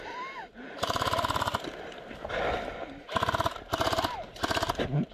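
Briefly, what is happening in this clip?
Airsoft guns firing on full auto.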